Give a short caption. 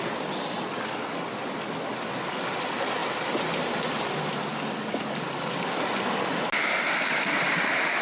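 Sea water washing and lapping around rocks and kelp, a steady hiss of wash.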